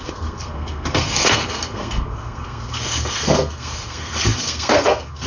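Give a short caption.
Front-loading washing machine running a wash cycle: a steady low motor hum with irregular swishes and thuds of wet laundry and water tumbling in the drum, about eight in all.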